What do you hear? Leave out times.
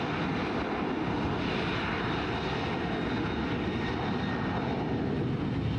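Aeroplane engines running loud and steady.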